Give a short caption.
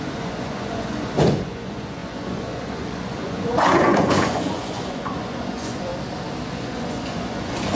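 Bowling alley.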